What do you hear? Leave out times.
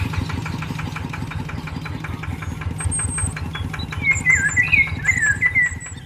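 The small motor and belt drive of a model tractor run with a rapid, even pulsing beat.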